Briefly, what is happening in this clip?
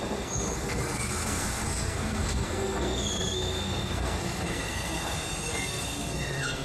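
Tobu Ryōmō limited express electric train pulling into the platform and slowing to stop, with a steady low rumble of wheels on rail.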